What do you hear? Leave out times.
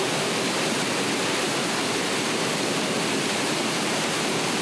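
Steady hum of mill machinery.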